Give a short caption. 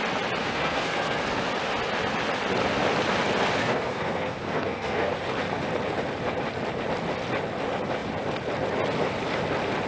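Boiling hot spring churning and splashing, a steady rushing, bubbling noise.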